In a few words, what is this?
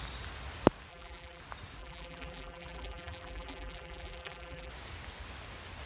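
rain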